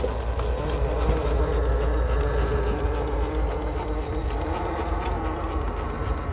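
Electric motor and gearbox of an Axial SCX10 III Gladiator RC rock crawler whining steadily at crawl speed as it climbs over rock, with scattered clicks and crunches from its tyres on the stone.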